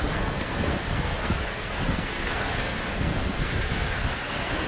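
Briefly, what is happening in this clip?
Wind buffeting the microphone in gusts over the steady wash of sea surf.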